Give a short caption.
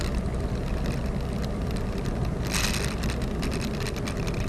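Dashcam audio from inside a moving car.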